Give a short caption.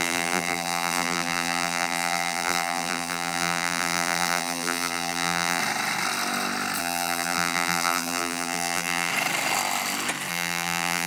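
Precast concrete lintel-making machine running, its vibrator motors droning steadily as it forms concrete on the casting bed.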